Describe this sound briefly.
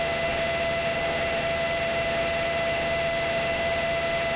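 Loud, steady radio static hiss on the aircraft's headset audio feed.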